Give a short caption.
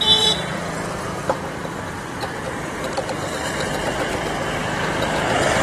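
Vehicle engines idling and passing traffic, slowly growing louder.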